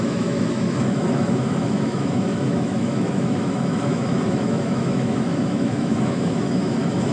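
Kitchen exhaust fan running steadily, a loud, even rushing noise with no changes.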